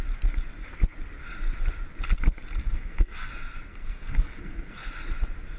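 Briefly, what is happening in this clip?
Wind buffeting the microphone of a GoPro Hero 3 on a moving bicycle, a continuous low rumble, with frequent knocks as the Giant Escape 2 rolls over bumps in the paved trail.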